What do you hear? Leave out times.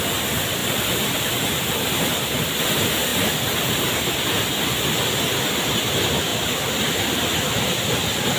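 Waterfall plunging onto rock and into a pool just below it: a steady, loud, unbroken rush of falling water.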